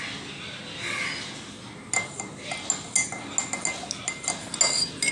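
A spoon clinking quickly and irregularly against the side of a cup, stirring half a teaspoon of honey into warm lemon water; the clinks start about two seconds in.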